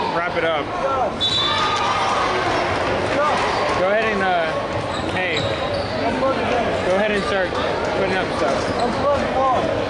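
Sounds of a basketball game in a gym: many voices of spectators and players shouting and talking over one another, with a basketball bouncing on the hardwood court.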